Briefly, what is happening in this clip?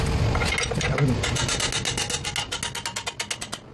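Ratcheting wrench clicking in quick, even runs as a suspension bolt is turned.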